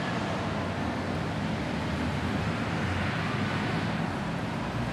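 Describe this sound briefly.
Steady background rumble with an even hiss, with no distinct events.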